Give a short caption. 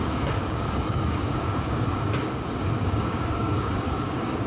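Tower crane machinery running, heard inside the operator's cab while he works the joysticks: a loud, steady noise with a constant high whine over a low hum, and a few sharp clicks.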